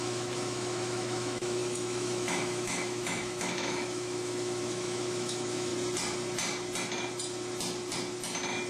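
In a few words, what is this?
power hammer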